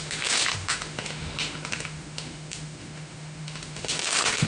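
Plastic packaging of a paper-like screen protector film crinkling as it is handled. There are a few light rustles in the first second, then louder, continuous crinkling from about four seconds in, over a faint steady hum.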